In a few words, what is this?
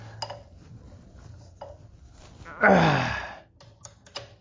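ratchet wrench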